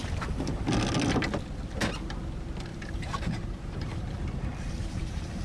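A fishing boat's motor running steadily, a low rumble with a faint even hum, with a short loud rush of noise about half a second in.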